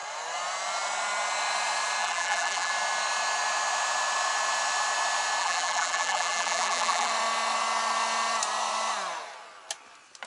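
Electric heat gun blowing hot air onto a piston to expand it for a tight gudgeon pin: its fan spins up at the start, runs steadily, and after a click about eight and a half seconds in winds down.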